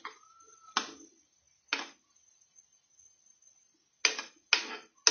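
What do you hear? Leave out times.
A spoon stirring boiling macaroni, scraping and knocking against a non-stick frying pan in about ten short, uneven strokes.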